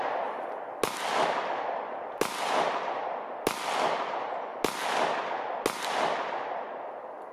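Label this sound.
pistol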